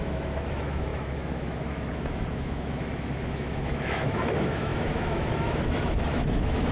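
Toyota Land Cruiser 80-series engine crawling slowly over rock at low revs, a low rumble that grows louder as the truck comes close past, with wind on the microphone. Near the end a voice calls out one long held note.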